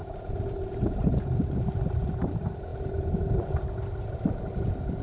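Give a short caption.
A boat motor running steadily at low speed.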